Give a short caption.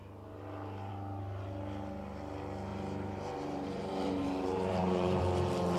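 Britten-Norman BN-2 Islander's twin engines and propellers droning at climb power just after takeoff, growing steadily louder as the plane comes closer.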